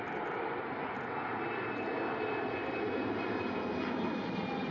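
Embraer E190 jet airliner's two GE CF34-10E turbofans at takeoff power as it climbs out close overhead: loud, steady jet noise with a high fan whine running through it.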